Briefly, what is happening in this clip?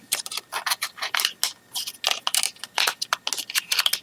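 Small plastic webcam housing and circuit board handled close up: irregular clicks, taps and scraping as the board and its wire are tucked back into the shell.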